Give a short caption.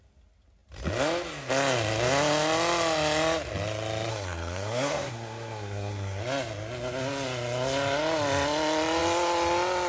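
Off-road racing buggy's engine revving hard, its pitch climbing and falling again and again as the throttle is worked.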